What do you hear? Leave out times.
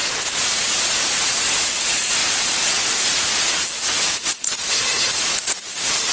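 A high-voltage electric arc across pancake syrup in a metal bottle cap: a steady hissing crackle, broken by several sharp, louder snaps.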